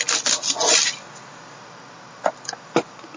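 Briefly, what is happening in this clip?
Hands handling a cardboard trading-card box and the cards inside it.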